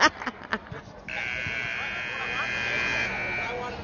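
Scoreboard buzzer in an indoor soccer dome sounding one steady blast of about two seconds, the horn that ends the game. Just before it there is a loud shout.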